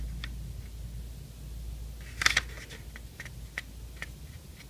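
Origami paper rustling and crinkling softly as a sheet is folded in half and pressed flat by fingers, with one louder crinkle about two and a half seconds in and a few faint ticks of paper and fingertips.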